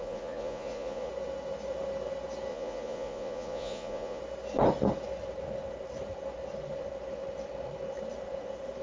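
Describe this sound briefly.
A quiet room with a steady faint hum.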